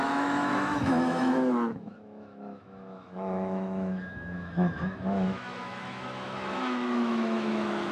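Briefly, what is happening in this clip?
Rally car engines at full throttle, revving hard and climbing through the gears, several cars one after another.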